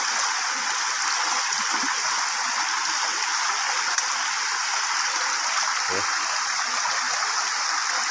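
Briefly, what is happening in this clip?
Steady rushing of a fast, muddy stream swollen by heavy rain, running over its bed.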